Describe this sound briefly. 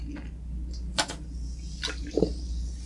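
Close-miked chewing of pepperoni pizza, with small crunches of the crust and wet mouth clicks scattered throughout.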